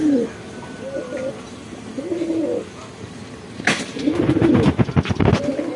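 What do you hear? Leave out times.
A dove cooing in repeated low phrases.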